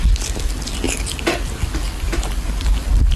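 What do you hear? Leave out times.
Kitten gnawing and chewing on a small dried fish, with irregular crisp crunches as it bites.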